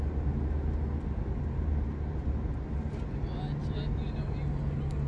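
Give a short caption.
Car interior noise while driving on a city highway: a steady low engine and road drone whose low hum steps up and down in pitch.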